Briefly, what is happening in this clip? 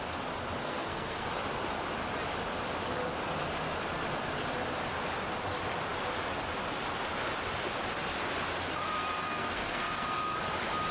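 Twin Mercury 300 outboard motors running steadily as a Chris-Craft center-console cruises by, mixed with the wash of its wake and wind on the microphone.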